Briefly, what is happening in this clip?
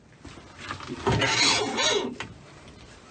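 Handling noises at a wood lathe during set-up.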